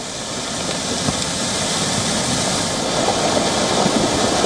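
Fast-flowing floodwater rushing, a steady noise that grows gradually louder.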